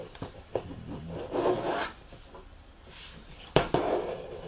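Wooden jig board scraping and rubbing as a tight-fitting metal pivot pin is worked into its hole, with a sharp knock a little under four seconds in.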